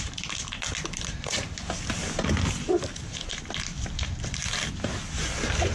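Plastic packaging crinkling as it is worked open by hand, an irregular run of sharp crackles.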